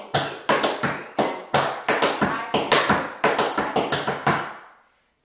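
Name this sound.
tap shoes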